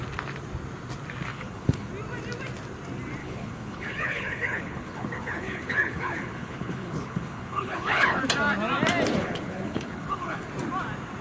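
Distant voices calling and shouting across a soccer field during play, loudest about eight seconds in, with a few sharp knocks in between.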